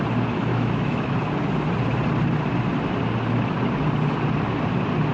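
Steady background noise: an even low hum with hiss over it, unchanging and without distinct events.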